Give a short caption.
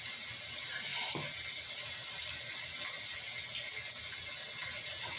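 Sound machine playing a rain sound: a steady hiss.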